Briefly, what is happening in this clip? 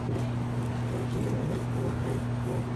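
A stone hand roller (metlapil) pressed and slid over cocoa beans on a stone metate, giving soft gritty scraping and a few light knocks, over a steady low hum.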